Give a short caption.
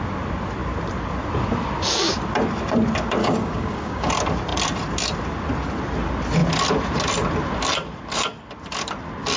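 Irregular sharp metallic clicks and knocks of hand tools being worked on the radiator, its hose clips and its mounting bolts.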